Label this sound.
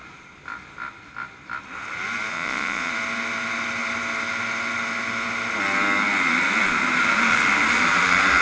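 motocross bike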